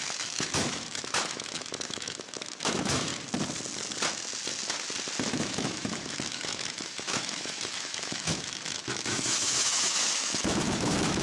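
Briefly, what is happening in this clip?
A beehive rocket fortress firing: masses of bottle rockets go off together in a dense, continuous hiss and crackle.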